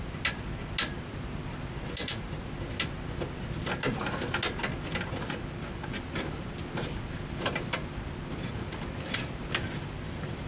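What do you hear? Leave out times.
Sharp clicks and taps of an Asus GT 710 graphics card and its metal bracket being fitted into a PC case's expansion slot.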